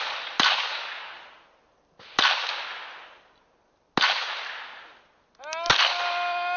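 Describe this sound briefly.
Pistol shots at an outdoor range.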